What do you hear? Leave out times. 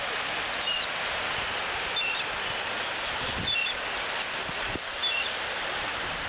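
Steady rushing noise of wind and small waves lapping on a shallow beach shoreline.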